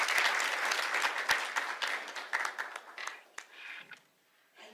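Audience applause: many people clapping, which dies away about three to four seconds in.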